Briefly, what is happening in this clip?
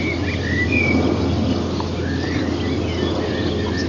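Outdoor ambience: scattered short bird chirps over a steady low rumble.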